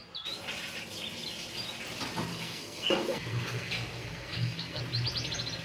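Common hill myna calling: a series of whistles and chirps, with a quick run of short rising notes near the end.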